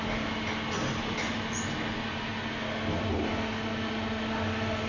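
Inside a new SMW machine-room-less traction elevator car as it travels: a steady hum with low ride rumble and a couple of faint knocks.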